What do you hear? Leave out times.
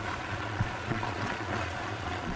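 Minced beef and diced onion frying in a pan with a steady, quiet sizzle as it is stirred with a spatula.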